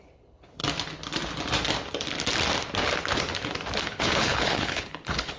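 Packaging crinkling and rustling as folded clothing is unwrapped and pulled out by hand, starting about a second in, with a dense run of small crackles and clicks.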